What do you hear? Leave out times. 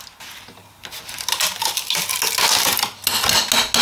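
Hammer striking a flat pry bar driven in under the wooden panels of an old cedar chest.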